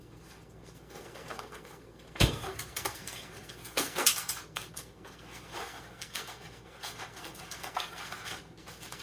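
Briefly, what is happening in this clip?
Kitchen handling noises: scattered knocks and clicks of things being set down and moved.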